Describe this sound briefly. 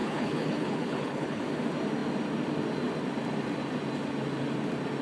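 Aircraft cockpit noise through touchdown and landing rollout: engine and rushing air as a loud, steady rumble that eases slightly as the plane slows.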